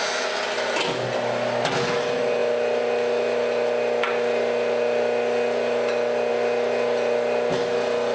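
Hydraulic forging press running with a steady hum from its pump and motor. A few short knocks of steel tooling are heard over it, near the start and about one and a half and three and a half seconds in.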